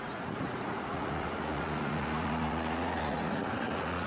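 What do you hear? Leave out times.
Road traffic: a vehicle engine hums low.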